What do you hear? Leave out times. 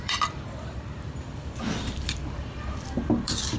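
Julienned radish and carrot being tossed by hand in chili paste in a ceramic bowl: wet squishing with irregular clicks and taps against the bowl. A steady low hum runs underneath.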